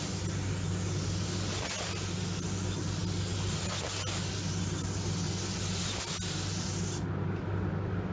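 Paint spray gun hissing steadily as it sprays, with a faint tick about every two seconds, and cutting off suddenly about seven seconds in. A steady low hum runs underneath.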